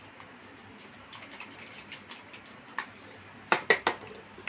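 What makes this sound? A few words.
kitchen utensils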